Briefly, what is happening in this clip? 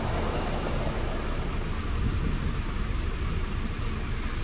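A natural-gas 2012 Honda Civic's 1.8-litre four-cylinder engine idling steadily, running with a misfire on cylinder 3 (code P0303).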